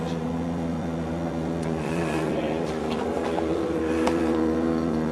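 Electric roller shutter's tubular motor running with a steady hum, with a few faint clicks.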